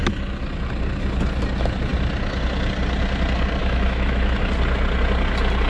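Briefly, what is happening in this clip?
Fire engine's engine idling steadily with a constant low hum.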